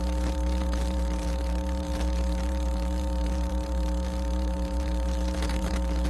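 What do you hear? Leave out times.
Steady electrical mains hum in the chamber's sound or broadcast feed: a constant low drone with a few steady higher tones over it, unchanging throughout.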